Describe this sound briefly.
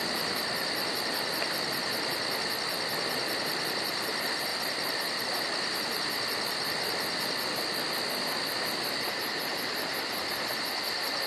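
Steady evening chorus of crickets and other night insects, unbroken, with trills at several pitches and a fast high-pitched pulsing over them.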